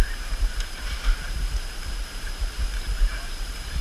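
Wind buffeting the microphone: an uneven low rumble that rises and falls in gusts.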